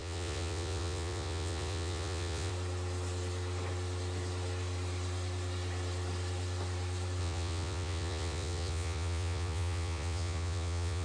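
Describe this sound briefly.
Loud, steady low mechanical drone from the running machinery of a 1910 Leslie-patent steam rotary snow blower. It starts abruptly just after the opening.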